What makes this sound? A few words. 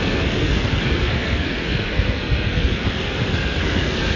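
ocean surf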